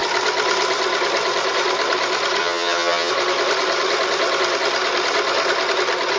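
Electric sewing machine running steadily, stitching a straight row through two layers of fabric. The motor's whine climbs as it gets up to speed at the start, then holds steady over a fast rapid needle rhythm until the machine stops abruptly at the end.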